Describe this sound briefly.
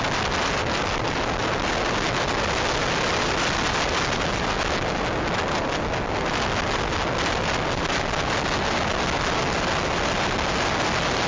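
Motorcycle at speed through bends, heard from a low-mounted action camera: heavy wind noise on the microphone over the engine and tyre noise. It is loud and steady, with no gaps.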